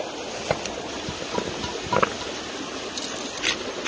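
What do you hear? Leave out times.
Mountain stream running over rocks, a steady rush of water that jumps in level and tone several times.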